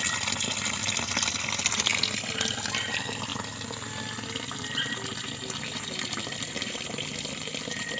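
Water pouring steadily from a hose in a thin stream and splashing into a tarpaulin-lined pit as it fills.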